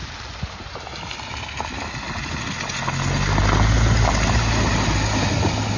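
Nissan X-Trail turbo-diesel SUV driving past on a muddy track, its engine drone and tyres splashing through puddles and slush. It grows louder from about two and a half seconds in, is loudest as it passes a second later, then fades slowly as it pulls away.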